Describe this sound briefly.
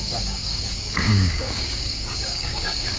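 A steady high-pitched insect chorus throughout.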